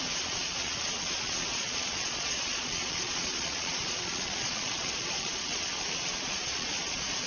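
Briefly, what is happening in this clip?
Multi-colour printing press for shrink film running: a steady mechanical whirr with a constant high-pitched whine.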